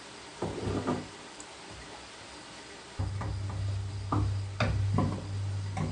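A utensil knocking and scraping in a pan of frying sirken (goosefoot) greens and onion as they are stirred, with a few sharp knocks about half a second in and several more in the second half. A low steady hum sets in about three seconds in.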